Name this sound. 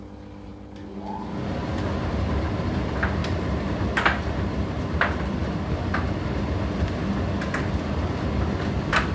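tumble dryer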